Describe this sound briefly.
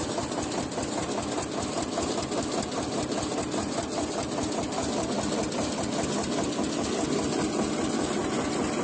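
Tractor engine running steadily with an even, fast beat while it works a rope-and-pulley rig over a new borewell.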